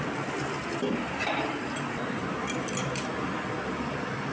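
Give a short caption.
Metal spatula scraping and clinking against a kadai while mushrooms are stirred.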